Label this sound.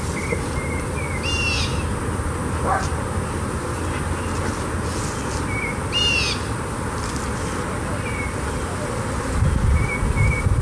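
bird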